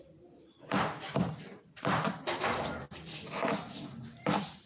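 Kitchen knife chopping tomato on a cutting board: a run of irregular sharp knocks starting about a second in, some in quick pairs.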